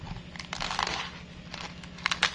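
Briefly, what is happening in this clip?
Irregular crackling and rustling in short bursts.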